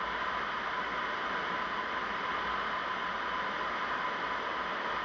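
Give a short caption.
Steady rush of airflow over a camera mounted on a Zugvogel 3a glider in gliding flight, an even hiss with a constant whistle-like tone running through it.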